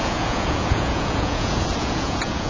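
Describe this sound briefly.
Steady outdoor background noise: a continuous, even rushing with a low rumble and no distinct events.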